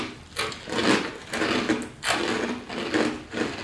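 Dry multicoloured fruit-flavoured cereal crispies being chewed, a steady crunching of about two chews a second.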